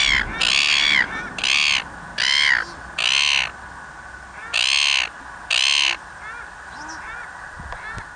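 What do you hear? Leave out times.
Red-billed gull calling.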